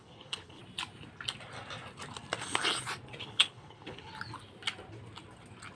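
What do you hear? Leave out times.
Close-up mouth sounds of biting into and chewing the tough flesh of an unripe soursop (guyabano): wet clicks and smacks.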